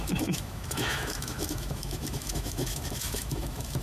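A pen scratching lightly on a paper card in short strokes as a word is written by hand.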